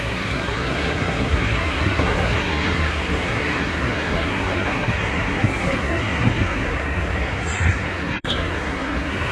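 Steady road traffic noise from cars moving around a congested city roundabout. The sound cuts out for an instant about eight seconds in.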